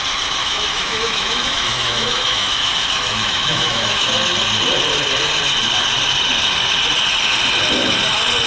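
HO-scale model diesel locomotives running along the layout track toward the microphone: a steady mechanical whir of motors, gears and wheels on rail that grows gradually louder as they approach.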